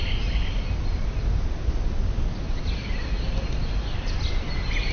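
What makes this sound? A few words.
background noise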